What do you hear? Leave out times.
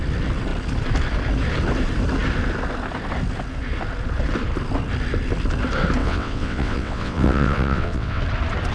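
Bike ridden fast down a rough dirt enduro trail: a steady rumble of wind and tyres over the ground, broken by frequent knocks and rattles as the bike hits roots and rocks.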